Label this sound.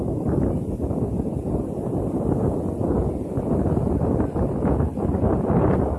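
wind noise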